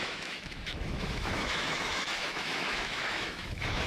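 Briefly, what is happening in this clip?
Skis scraping and carving over firm, bumpy snow on a steep run.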